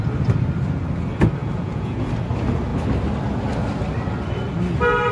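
Steady background noise of road traffic, with a single sharp click about one and a half seconds in. Near the end a vehicle horn gives one brief, loud toot.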